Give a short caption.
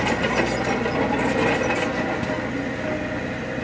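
Diesel engine of heavy earthmoving machinery running steadily, with scattered clicks and knocks.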